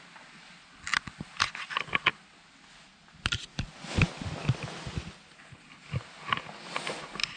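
A textile motorcycle jacket being handled: its fabric rustling, with clusters of sharp clicks and knocks.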